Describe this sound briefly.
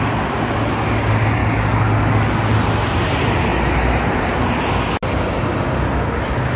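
Road traffic: a steady stream of cars passing on a street, a low rumble of engines and tyre noise that swells and fades several times as vehicles go by.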